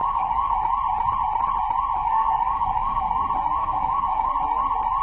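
Siren sounding one loud, steady tone that wavers quickly up and down, about four times a second. It starts suddenly right at the beginning.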